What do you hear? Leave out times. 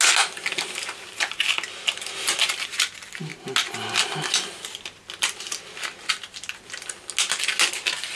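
Small metal and plastic parts and their packaging being handled during assembly.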